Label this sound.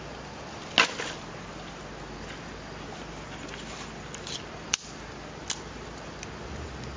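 sticks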